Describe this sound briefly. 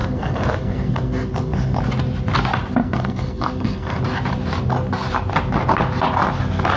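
Scissors snipping through thin colour paper: many short cuts in quick succession, with pauses as the sheet is turned.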